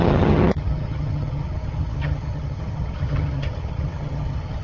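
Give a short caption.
Zetor 7245 tractor's four-cylinder diesel engine running steadily.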